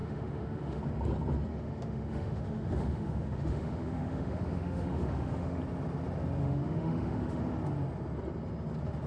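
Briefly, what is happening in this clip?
Detroit Diesel Series 60 engine of an MCI D4000 coach heard from inside at the back of the bus, its pitch rising and falling as it drives, with a few sharp knocks and rattles.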